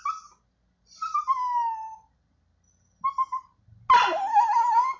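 Dog whimpering in a string of high-pitched cries: a short cry, a falling whine, three quick yips, then a louder, longer, wavering whine near the end.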